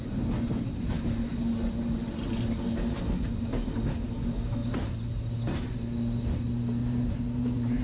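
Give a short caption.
MEMU electric passenger train running along the line, with a steady whine slowly rising in pitch as it picks up speed and scattered clicks from the wheels over rail joints.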